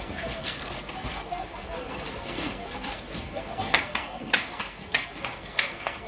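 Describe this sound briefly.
People's voices talking against busy outdoor background noise.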